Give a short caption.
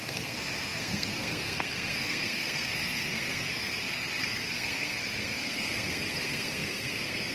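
Heavy downpour: a steady rush of rain, with wind rumbling on the phone's microphone.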